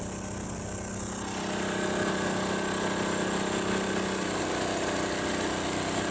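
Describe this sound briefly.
An engine idling steadily with a constant low hum.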